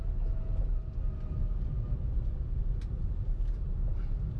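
Cabin noise of a moving Citroen Ami electric car: a steady, loud low rumble from road and body, with a faint steady whine above it. There is a sharp click about three seconds in.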